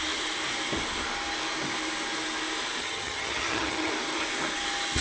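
Cordless handheld vacuum cleaner running steadily with a thin high whine, sucking up drill shavings from a plastic motorcycle top case. A short knock sounds near the end.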